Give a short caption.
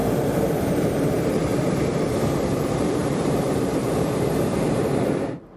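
Hot air balloon propane burner firing.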